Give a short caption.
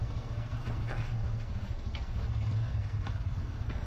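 Motorcycle engine running at low idle, a steady low rumble, with a few light knocks as the bike is moved.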